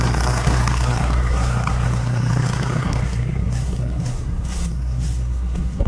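A steady motor hum under a harsh cutting noise that dies away about three seconds in, followed by scattered knocks and clicks.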